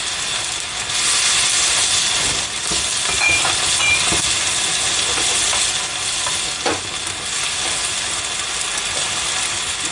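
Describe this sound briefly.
Pork, bean sprouts and garland chrysanthemum sizzling in a frying pan as oyster soy sauce goes in and the stir-fry is stirred.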